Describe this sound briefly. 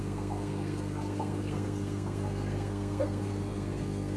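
Reef aquarium running: a steady hum from its circulation pumps, with water trickling and faint small pops throughout.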